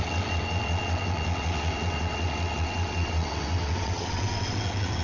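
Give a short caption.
HGMU-30 diesel-electric locomotive pulling a departing express train past, its engine running loud with a deep throb and a whine that rises and falls.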